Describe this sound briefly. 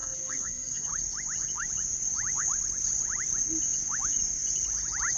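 Savanna insect ambience: a steady high-pitched insect trill, with many quick downward chirps scattered through it, often in twos and threes.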